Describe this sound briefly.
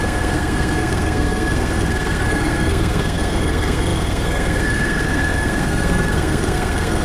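Helicopter engine and rotors running steadily in flight, heard from inside the cabin: a constant loud din with a steady high whine.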